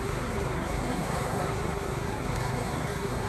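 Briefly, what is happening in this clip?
Bolens 1250 garden tractor's engine running steadily while it works a front loader.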